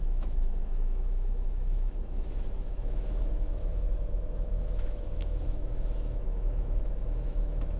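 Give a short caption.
Swift Kon-Tiki motorhome driving slowly, heard from inside the cab: a steady low engine and road rumble.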